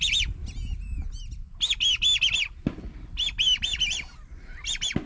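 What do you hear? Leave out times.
Whistling ducks calling: repeated bursts of high, arched whistles.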